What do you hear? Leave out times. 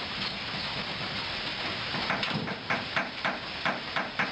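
Steady rushing background noise.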